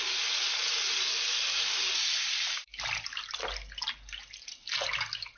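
Kitchen tap running into a stainless-steel sink of water and kale leaves. It shuts off abruptly about two and a half seconds in, and hands then slosh and swish the leaves in the water in short, irregular splashes.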